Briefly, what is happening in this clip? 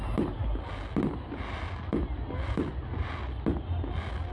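Fireworks display.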